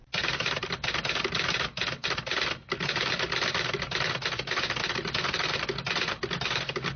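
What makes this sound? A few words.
typewriter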